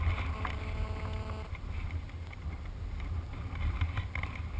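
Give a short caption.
Motorcycle engine idling with a low steady rumble while the bike stands still, with wind gusting on the microphone.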